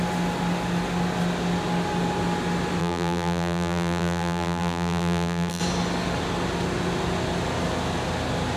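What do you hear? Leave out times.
Okuma MacTurn 350-W multi-task turning-milling center running with its spindle turning: a steady machine hum and whir.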